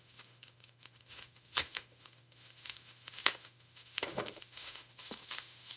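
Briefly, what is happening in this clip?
Cardboard box being cut open with a knife and its packing material handled: irregular crinkling and tearing with scattered sharp clicks and rustles.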